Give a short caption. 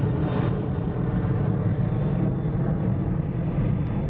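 Twin-engine jet airliner climbing out overhead under takeoff power.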